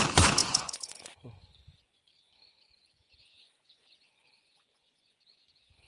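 Loud, rapid knocking and rattling close to the microphone while a just-caught snakehead fish is handled, stopping about a second in; then near silence with a faint high insect hum.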